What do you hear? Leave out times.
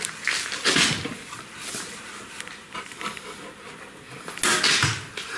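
A few sharp metallic clicks and knocks as a washing machine's tub suspension coil spring is worked off its hook on the steel frame.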